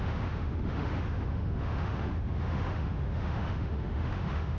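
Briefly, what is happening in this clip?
Single-engine high-wing light aircraft in flight: a loud, steady drone of engine, propeller and rushing air buffeting a wing-mounted microphone.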